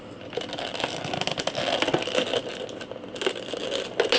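Clear plastic blister packaging crinkling and crackling as it is handled, with two sharper plastic clicks near the end.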